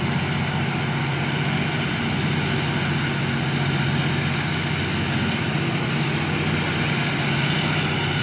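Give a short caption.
Diesel switcher locomotives' engines running as they approach slowly with a string of freight cars, a steady low drone.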